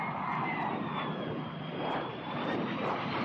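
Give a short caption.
Harrier jump jet's Pegasus turbofan running loudly at low altitude, its whine slowly rising and falling over a rushing noise.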